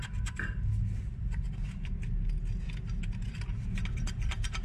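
Rapid small metallic clicks and scrapes as a carbon-fouled EGR valve is turned over and worked by gloved hands, growing busier near the end, over a steady low hum.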